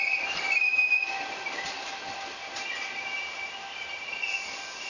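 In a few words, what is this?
passenger train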